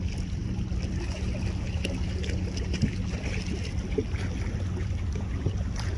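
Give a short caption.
Outdoor ambience on open water: wind on the microphone and water lapping around a floating kayak, over a steady low hum, with scattered small ticks and splashes.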